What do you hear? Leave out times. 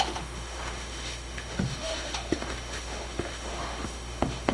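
Rice being stirred into a hot pot of frying onion, tomato and pimentos: a soft sizzle with scattered scrapes and clicks against the pot.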